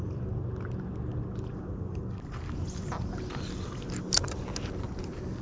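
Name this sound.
boat engine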